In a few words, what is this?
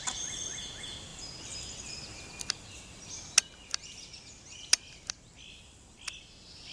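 woodland ambience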